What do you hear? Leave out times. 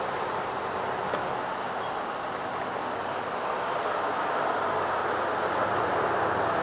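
Steady high-pitched chorus of insects.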